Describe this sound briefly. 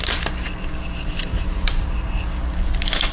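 Paper rustling and crinkling as sheets of die-cut paper pieces are handled and pieces are pressed out and lifted off, with scattered light clicks and taps.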